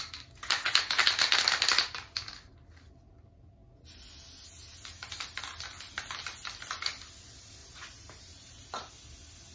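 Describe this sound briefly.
Clear contact paper being peeled from its backing and rubbed flat by hand onto a small square of thin board: scattered rustles, crackles and scratches.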